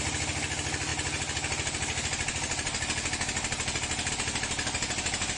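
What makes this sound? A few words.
band sawmill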